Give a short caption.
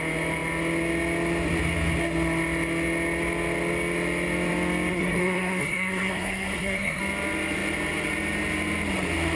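Vintage race car's engine under racing load, heard from the open cockpit. Its pitch climbs and drops as the car is shifted and driven through corners.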